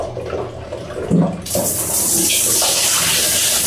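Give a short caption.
Water dripping and trickling in a bathroom.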